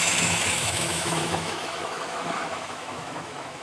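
A model train running past close by on the track, its motor whirring and wheels running on the rails. It is loudest at the start and fades away over the next couple of seconds.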